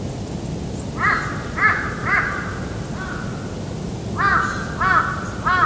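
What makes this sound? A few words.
crow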